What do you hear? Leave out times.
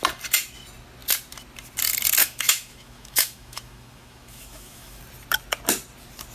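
Petri Pro 7 mechanical film camera being worked by hand.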